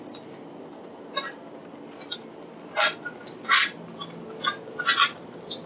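Layers of a 3D-printed Rubik's Cube-style puzzle cabinet being twisted by hand: scattered sharp clicks and clacks, the loudest about two and a half seconds in and a quick cluster a little before the end.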